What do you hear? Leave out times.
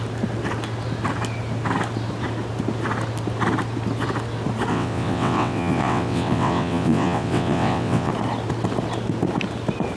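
Hoofbeats of a Holsteiner mare cantering on sand arena footing, a steady rhythmic clip-clop.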